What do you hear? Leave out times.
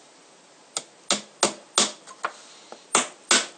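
Hammer driving 1¼-inch nails into the wooden side rails of a Langstroth beehive bottom board.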